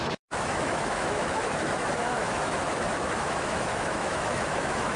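Shallow mountain stream running over rocks: a steady rush of water, broken by a brief cut to silence about half a second in.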